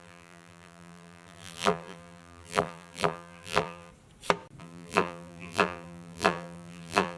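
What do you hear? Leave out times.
Large kitchen knife chopping a fresh bamboo shoot against a wooden cutting board.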